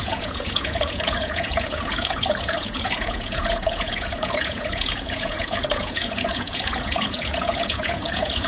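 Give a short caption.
Steady trickling and bubbling of aquarium water.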